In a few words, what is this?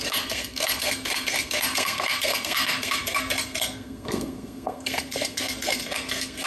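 vegetable peeler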